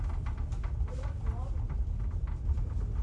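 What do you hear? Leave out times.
Steady low rumble of a passenger ferry's engines carried through the ship under way, with faint voices of people nearby and scattered light clicks.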